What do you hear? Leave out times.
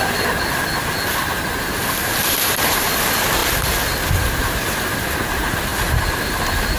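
Outdoor night ambience: a steady high-pitched chorus of calling insects with a faint regular pulsing, broken by a few low rumbles.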